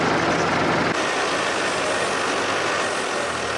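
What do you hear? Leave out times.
MAN 160 hp diesel engine of a TAF articulated forestry skidder running steadily.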